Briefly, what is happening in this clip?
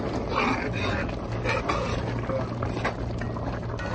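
A pot of food simmering and bubbling on the stove.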